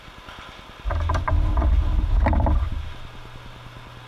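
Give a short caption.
Handling noise as a cut wooden panel is moved about on a metal saw table: a few sharp knocks and three bursts of low rumbling.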